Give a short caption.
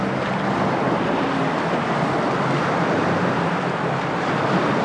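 Steady rushing noise of surf and wind at the shore, with a low steady hum underneath.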